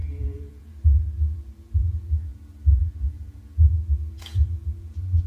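Heartbeat sound from the show's soundtrack: deep paired thumps, a strong beat and a weaker one, coming about once a second over a low steady hum. A single sharp click sounds about four and a half seconds in.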